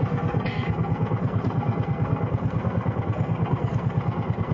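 Outrigger fishing boat's engine running steadily with a fast, even thumping beat of about eight pulses a second.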